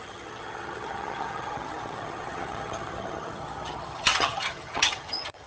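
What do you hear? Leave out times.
Small solar-powered water pumps humming steadily while they move water between the jugs.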